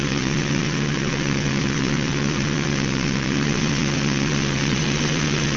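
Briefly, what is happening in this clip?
Steady electrical hum with several fixed tones under a constant hiss, typical of a remote wildlife camera's audio feed.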